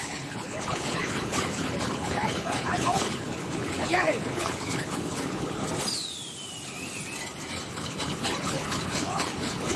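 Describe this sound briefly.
Carton folder-gluer machine running, a steady mechanical clatter of belts and rollers.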